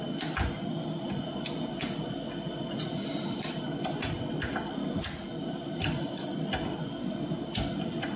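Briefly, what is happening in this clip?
Irregular small metallic clicks and ticks as a pick and tension wrench work the pins of a seven-pin brass dimple euro cylinder during lock picking, over a steady low hum. The clicks come at uneven intervals.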